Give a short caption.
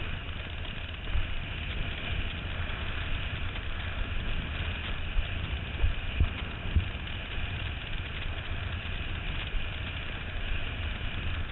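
Wind buffeting the microphone and water hissing and splashing under a kiteboard as it rides across choppy water.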